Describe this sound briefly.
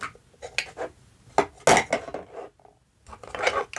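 Plastic toy fruit held together with velcro being sawn and pulled apart with a toy knife on a wooden cutting board.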